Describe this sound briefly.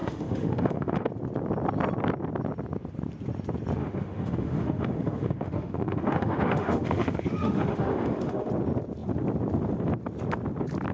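Wind buffeting a phone's microphone in uneven gusts, with scattered small knocks.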